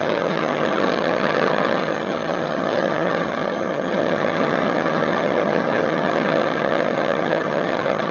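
Homemade 3/4-inch pipe propane burner firing into a small coffee-can forge, burning with a steady, even rush of flame.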